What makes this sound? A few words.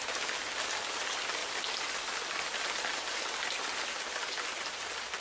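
pouring water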